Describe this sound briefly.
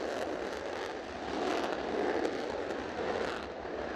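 Mitsubishi F-2 fighter's single F110 turbofan at full afterburner on its takeoff roll: a loud, rough jet roar with a crackling edge as the jet accelerates and lifts off.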